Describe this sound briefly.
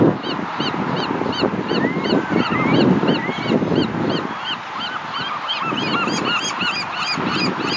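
Gulls calling in a resting flock: a steady chorus of short, high, rapidly repeated calls, with three louder, lower bursts.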